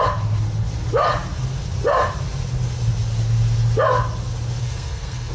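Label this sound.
dog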